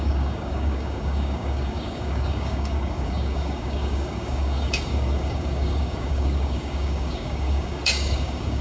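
Outdoor street ambience: a steady low rumble under a light background hiss. A faint sharp click about four and a half seconds in, and a louder sharp click about seven and a half seconds in.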